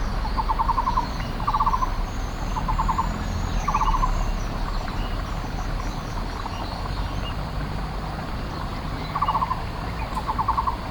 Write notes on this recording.
Beside the fruit farmland, A variety of birds call, Chicken cry, stream, Traffic sound